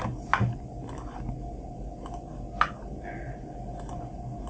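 A handful of separate, sparse clicks from a computer keyboard and mouse, the sharpest about half a second in and near three seconds, over a faint steady hum.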